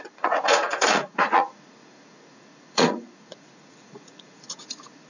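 A trading-card box being handled: scraping and rustling for about a second and a half as the tin is slid out of its cardboard box, then a single sharp knock about three seconds in, followed by a few faint taps.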